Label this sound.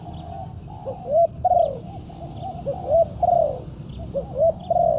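dove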